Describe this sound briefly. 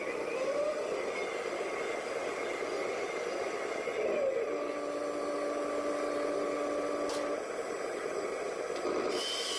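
Heng Long Panther G RC tank's sound unit playing engine noise that rises and falls in pitch, with the electric motor whirring as the turret traverses.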